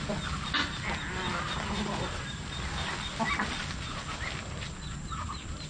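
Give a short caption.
A mixed flock of chickens and ducks clucking and calling as they crowd around feed poured out for them.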